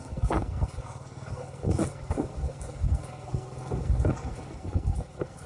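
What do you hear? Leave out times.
Motorcycle engine running steadily as the bike is ridden over a rough dirt track, with many irregular thumps and rattles cutting across it.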